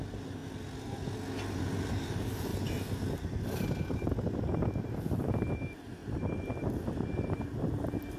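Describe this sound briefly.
Hidromek 102B backhoe loader's diesel engine running and revving as it works its bucket in the dirt.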